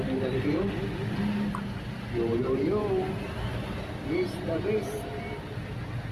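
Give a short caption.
A road vehicle's engine running at low speed in slow traffic, heard from inside as a steady low rumble, with voices talking now and then.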